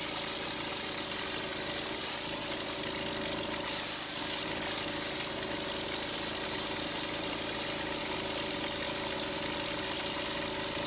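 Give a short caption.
Gas-engine pressure washer running steadily at constant speed, with the hiss of high-pressure water from a rotary surface cleaner working across concrete.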